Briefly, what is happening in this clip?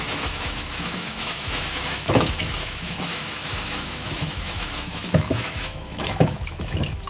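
Tap water running and splashing into a steel sink of red onions, with a few sharp splashes and knocks as the onions are moved around in the water.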